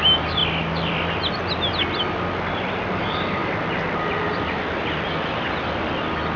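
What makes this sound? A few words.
songbird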